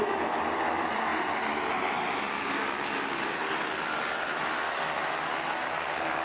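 A pack of autocross sprint-car buggies racing together at full throttle: many engines running at once, blended into one steady, loud engine noise.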